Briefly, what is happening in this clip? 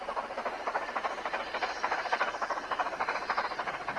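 Ffestiniog Railway narrow-gauge steam train at a distance.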